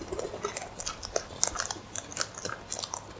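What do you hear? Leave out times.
Sulphur-crested cockatoos cracking seed in their beaks: a steady, irregular stream of sharp crunches and clicks.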